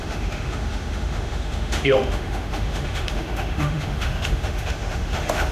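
A dog panting as it heels close beside its handler, with one spoken "heel" command about two seconds in, over a low steady background hum.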